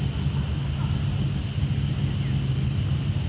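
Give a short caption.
Steady, high-pitched insect chorus.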